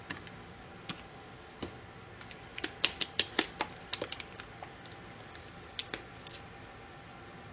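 Light clicks and taps of small plastic paint bottles and a plastic palette plate being handled and set down on the work table, with a quick run of clicks about three seconds in.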